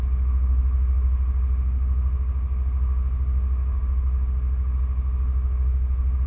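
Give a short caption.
Motor cruiser's engines running steadily at low harbour speed: a constant low rumble with a faint steady hum above it.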